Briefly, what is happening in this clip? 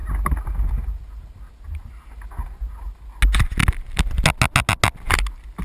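Water splashing and knocking around a pedal boat as a model seaplane is hauled aboard, over a low wind rumble on the microphone.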